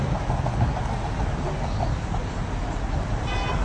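Steady street traffic noise at a busy city intersection: a continuous rumble of passing vehicles, with a brief high-pitched tone near the end.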